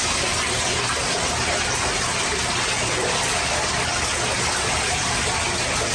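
Steady trickling and hissing of aquarium water circulation, typical of a filter return running into the tank, over a low, even hum.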